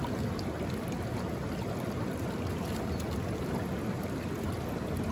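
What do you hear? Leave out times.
Creek water rushing steadily, a full, low-heavy wash of noise, with a few faint clicks scattered through it.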